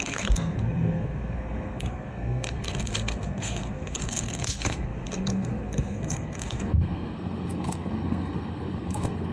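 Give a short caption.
Scissors cutting open a foil Pokémon card booster pack: several sharp snips and crinkles of the foil wrapper.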